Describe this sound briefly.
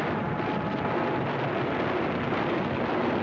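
Dense, steady rumble of a battle soundtrack with the drone of piston-engined aircraft.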